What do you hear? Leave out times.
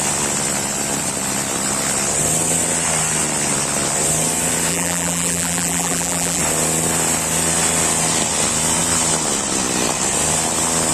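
Honda four-stroke backpack brush cutter running with nylon trimmer line, cutting grass.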